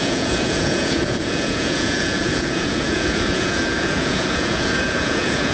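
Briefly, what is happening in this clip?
Boeing 747 jet engines running at low power on the ground, a steady rumble and whine.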